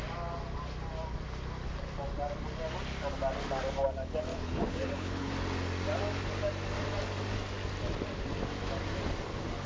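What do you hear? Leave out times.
Small motorcycle engine running steadily while being ridden along a road.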